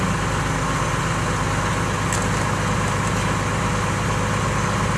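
Excavator's diesel engine running steadily at an unchanging speed, with a fast even pulse. A brief faint click about two seconds in.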